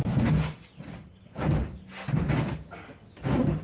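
Several separate knocks and thumps on a steel tool chest, like its drawers and panels being handled and bumped.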